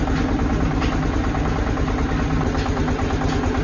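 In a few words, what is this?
oil press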